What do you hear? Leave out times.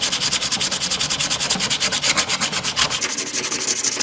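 Sandpaper rubbed by hand over the plastic body shell of a toy remote-control car.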